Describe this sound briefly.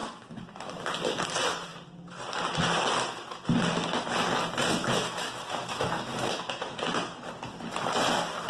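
Brown kraft paper wrapping being torn and pulled off a cardboard box, an irregular series of ripping and crinkling rustles.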